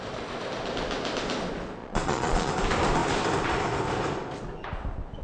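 Rapid full-auto airsoft gunfire, a dense stream of shots: a short break about one and a half seconds in, then a louder stretch that thins out near the end.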